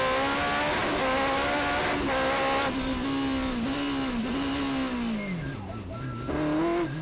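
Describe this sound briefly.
Open-cockpit sports-prototype race car's engine heard from the cockpit, revving hard and dropping back again and again as it accelerates and brakes through slalom cones.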